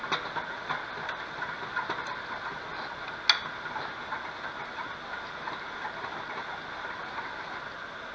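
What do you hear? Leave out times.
Butter sauce sizzling and crackling in a frying pan on the stove, with a few sharp clicks.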